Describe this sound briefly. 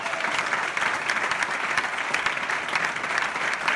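Large theatre audience applauding, a dense, loud clatter of many hands clapping that breaks out suddenly and holds steady, heard from among the seats.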